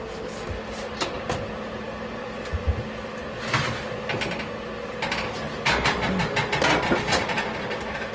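Knocks and clatter of a kitchen oven being worked: the oven door opening and the metal rack and bread pan being handled as a baked loaf is taken out, busiest from about five and a half to seven seconds in, over a low steady hum.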